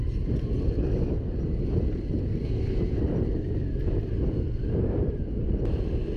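Motorcycle engine running as the bike rides a dirt track, heard from an onboard camera, with wind buffeting the microphone.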